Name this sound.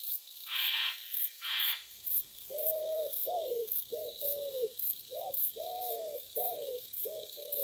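crickets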